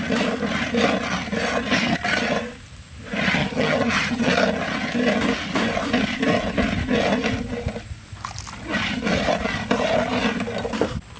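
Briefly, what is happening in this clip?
Metal spatula scraping around a metal wok as curry paste is stirred and fried in oil.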